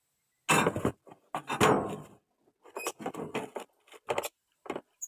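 Metal hand tools clinking and clattering against each other and on metal, as when tools are handled while looking for a screwdriver: two loud knocks in the first two seconds, then a run of lighter clicks.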